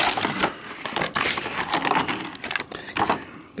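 Stiff plastic blister packaging of a boxed action figure crackling and crinkling as it is pried away from its cardboard backing, loudest in the first half-second, followed by scattered sharp clicks and snaps of the plastic.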